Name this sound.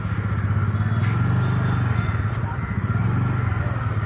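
motorcycle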